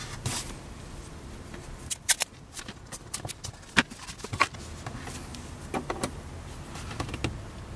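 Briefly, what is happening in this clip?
Hands handling paper card and a sheet of carbon-fibre-pattern vinyl on a cutting mat: scattered rustles, taps and small sharp clicks.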